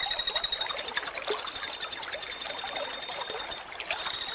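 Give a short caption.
Common flameback woodpecker (pelatuk bawang) giving long, rapid, high-pitched rattling trills.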